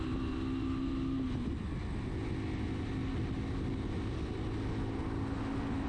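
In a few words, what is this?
motorcycle engine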